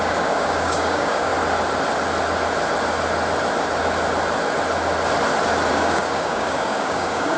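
An electric commuter train standing at the platform with its equipment running: a low hum pulsing a little faster than once a second, over a steady hiss of noise. The pulsing stops about six seconds in.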